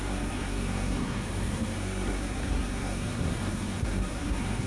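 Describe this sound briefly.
Steady low mechanical hum of a deep-diving submersible's onboard machinery, heard from inside the cabin.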